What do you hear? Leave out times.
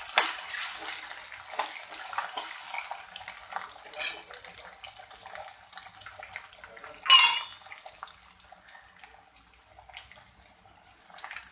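Hot oil sizzling in a metal kadhai as diced potatoes and peanuts fry.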